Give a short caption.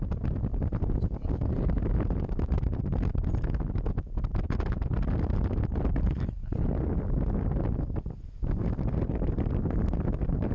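Loud wind rushing over the camera microphone in paraglider flight.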